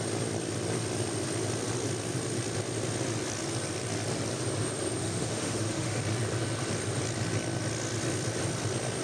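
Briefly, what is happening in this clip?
Hughes light helicopter running steadily on the ground with its main rotor turning, a warm-up run after a cold-engine start.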